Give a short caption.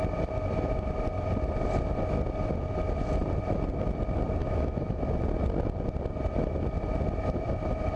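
Touring motorcycle cruising at steady road speed: the engine runs under constant wind and road noise.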